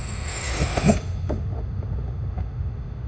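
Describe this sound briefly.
Cordless drill boring a hole through the shell of a prop head: a brief steady hum at low speed.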